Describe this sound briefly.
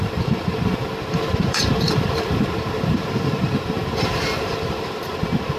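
Handling noise from a Falcon Condor PCP air rifle.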